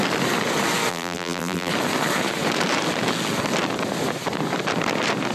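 Air ambulance helicopter's rotor and engines running loud and steady as it climbs and banks away overhead after takeoff, with wind buffeting the microphone.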